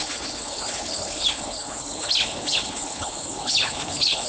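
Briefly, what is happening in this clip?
Forest ambience: a steady high-pitched insect drone and a pulsing insect trill.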